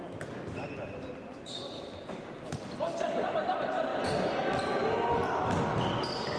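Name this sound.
futsal match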